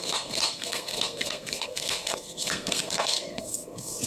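A deck of Lenormand cards being shuffled by hand: a quick, irregular run of light snaps and flicks, a few a second, dying away near the end.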